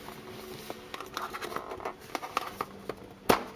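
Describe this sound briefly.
Rustling and scattered clicks of a metal tin of colored pencils being handled on a desk.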